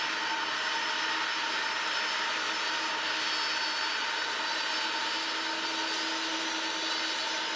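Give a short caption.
Four-engine jet airliner's turbofan engines.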